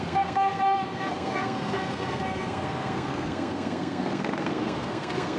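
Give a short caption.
A procession of motorcycles, mostly Harley-Davidson V-twins, riding past one after another with engines running steadily.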